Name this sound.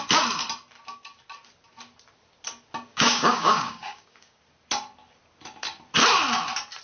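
impact wrench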